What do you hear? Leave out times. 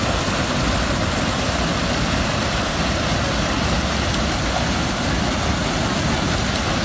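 Muddy floodwater rushing over the rocky spillway of an overflowing reservoir, a loud steady rush of water.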